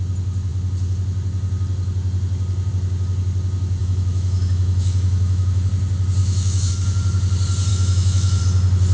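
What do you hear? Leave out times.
Diesel-hauled freight train of tank wagons rolling past close by, its wheels clattering on the rails over a steady low drone that swells as the locomotive passes.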